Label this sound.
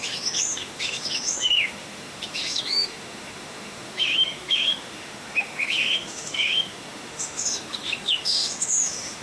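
bird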